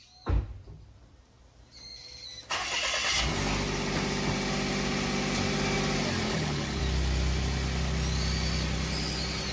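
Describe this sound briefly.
A kei truck's small engine starts and runs while the truck drives out of a garage.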